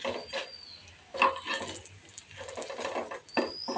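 Metal spatula scraping and knocking against a frying pan at irregular moments as frying papad rolls are slid over and turned.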